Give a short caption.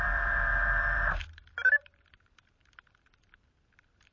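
Blade 350 QX quadcopter's electric motors and propellers whirring steadily at low throttle on the ground after landing, heard from the camera on the aircraft.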